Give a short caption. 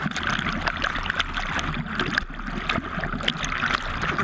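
Lake water rushing and splashing over a GoPro Hero 3 in its waterproof housing, held at the waterline as a subwing is towed through the water, with many small spray crackles and a low steady rumble underneath.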